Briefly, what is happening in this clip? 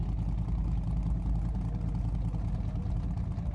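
Off-road competition buggy engine running hard under full throttle as the car climbs a steep dirt and gravel bank.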